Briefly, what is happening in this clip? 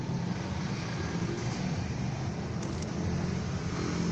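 Steady rumble of road traffic and vehicle engines.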